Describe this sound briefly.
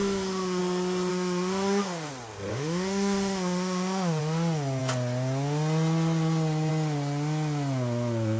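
Chainsaw running hard and cutting, its engine note sagging and recovering under load.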